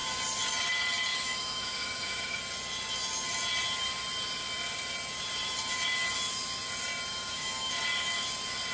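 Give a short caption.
High-speed die grinder whining steadily while a small sanding bit grinds round the inside of a control arm's ball joint bore, taking off powder coat to widen the hole for a larger ball joint.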